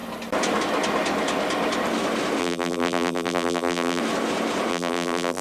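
Australian National GM-class diesel locomotive idling at the station: a steady engine hum with regular ticking. About half a second in it jumps much louder and denser, heard close beside GM7-E, then drops off suddenly near the end.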